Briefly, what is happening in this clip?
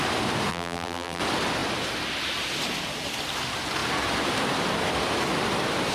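Small sea waves breaking and washing up a pebbly shore.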